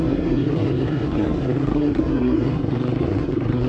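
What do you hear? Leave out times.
Yamaha ATV engine running steadily under way, heard close up from a camera mounted on the machine.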